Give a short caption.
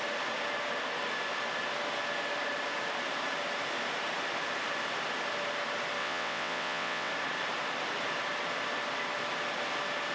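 Ceccato automatic car wash tunnel running: spinning wash brushes, water spray and machine motors together make a loud, steady rushing noise with a faint steady whine in it.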